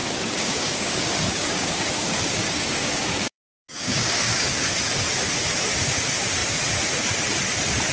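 Reservoir overflow water pouring out of a spillway outlet and churning into the pool below, a steady rushing. The sound cuts out for a moment about three and a half seconds in, then resumes.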